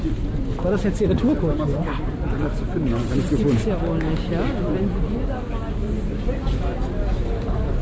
ratingen, markttag
wochenmarkt im alten stadtzentrum von ratingen, aufnahme im frühjahr 07 morgens
project: social ambiences/ listen to the people - in & outdoor nearfield recordings